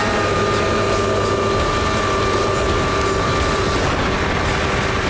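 Polaris snowmobile running at speed: a steady engine drone over the rumble of the track, heard from on board the sled.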